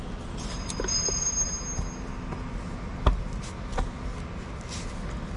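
A few sharp clicks and knocks from metal pump parts being handled and pressed into place, the loudest about three seconds in, over a steady low shop hum.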